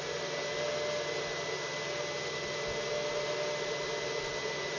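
Titan Aero extruder's stepper motor running at a constant slow rate, pushing PLA filament through the heated hot end: a steady whine over an even whirring hiss.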